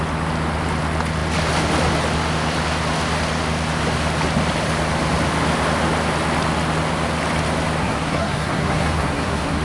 龍門村, Huxi Township - Wave
At the beach, sound of the Waves, There are boats on the sea
Zoom H2n MS+XY
Penghu County, Taiwan, 21 October, ~11:00